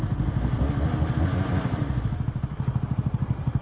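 Benelli 502C's 500 cc parallel-twin engine as the motorcycle slows and comes to a stop, settling about two seconds in into a steady, even idle.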